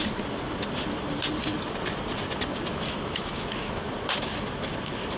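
A few faint, sharp clicks of a small metal tool against a plastic tub as the camera openings are enlarged, the loudest about four seconds in, over a low steady background.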